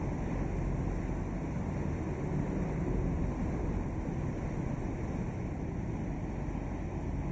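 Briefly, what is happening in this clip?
Steady rush of wind and water heard from aboard a boat moving along a river, with a low rumble underneath.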